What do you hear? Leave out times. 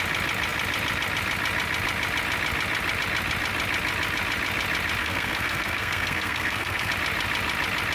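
1988 Ford F-250's 7.3 L IDI V8 diesel idling with a steady, rapid knocking clatter, heard close up in the engine bay. This is the engine knock the owner is chasing, along with a leaking high-pressure fuel line.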